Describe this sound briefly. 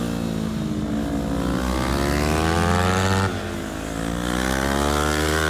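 Motorcycle engines on track, revving up and down again and again as the bikes accelerate and back off through the corners.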